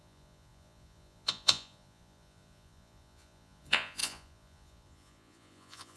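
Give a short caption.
Kitchen handling sounds.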